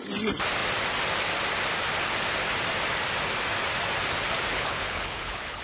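A steady, even rushing hiss, like fast water or heavy rain, that cuts in abruptly under half a second in and fades away near the end.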